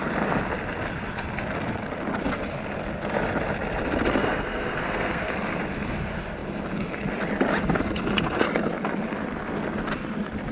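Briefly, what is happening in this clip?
Felt Decree 3 mountain bike riding over a loose dirt and gravel trail: steady tyre and wind noise on the camera's microphone, broken by scattered sharp clacks and rattles from the bike over rocks and bumps.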